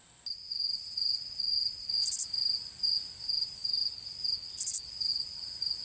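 Crickets chirping: a steady, evenly pulsing high chirp that starts about half a second in, with two brief louder buzzes about two and five seconds in.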